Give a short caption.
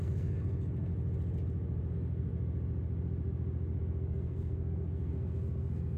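Class 323 electric multiple unit running at a steady speed, heard from on board: a loud, even low rumble with a few steady hum tones and occasional faint clicks.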